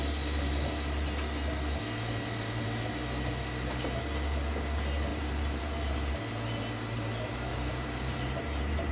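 Steady hum and hiss from running welding equipment, with a constant thin high whine and a low hum that cuts in and out every second or two.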